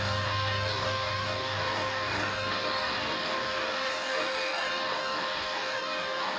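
Vertical milling machine running with its spindle turning: a steady mechanical whir with gear noise and a steady hum. A low drone underneath drops away about three seconds in.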